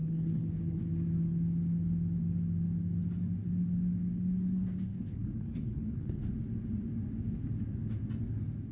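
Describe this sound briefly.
Boeing 777-300ER on its takeoff roll, heard from the cabin: its GE90 engines at high thrust with a heavy rumble and a loud tone that rises slowly and steadily in pitch as the jet gathers speed. Faint clicks and knocks sound throughout.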